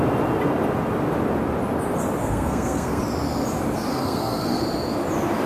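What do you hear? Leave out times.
Steady city traffic rumble.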